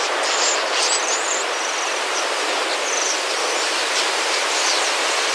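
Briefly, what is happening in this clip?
Steady rushing whoosh of a huge flock of starlings flying close overhead in a murmuration, with scattered short high calls from the birds.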